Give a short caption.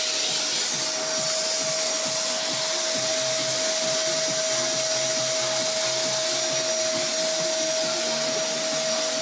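Wertheim 4412 cylinder vacuum cleaner running with a motorised brush-roll power head pushed across carpet: a steady motor whine over the rush of suction air.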